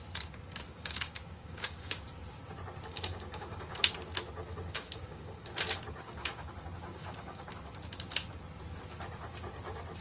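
Rub-on transfer being burnished onto a wooden cutting board and its clear plastic backing sheet lifted off: irregular scratching, taps and sharp crinkles of the plastic sheet under the fingers and rubbing tool.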